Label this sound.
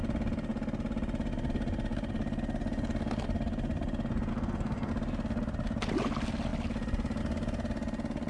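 engine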